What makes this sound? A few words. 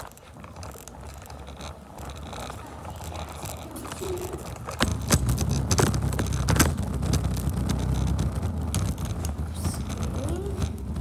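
hoverboard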